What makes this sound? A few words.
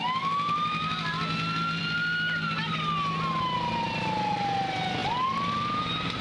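siren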